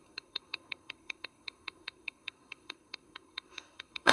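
Smartphone keyboard click sounds, one short click per key tap at about five a second, as a text message is typed. Near the end a loud crackling noise cuts in.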